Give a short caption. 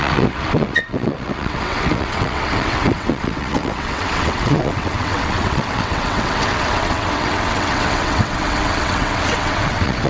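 The six-cylinder multi-fuel engine of a 1968 Kaiser M35 army truck running steadily.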